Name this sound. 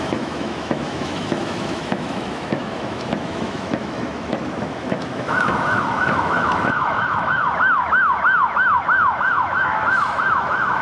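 siren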